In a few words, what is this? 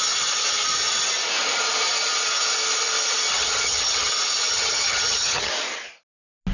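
circular saw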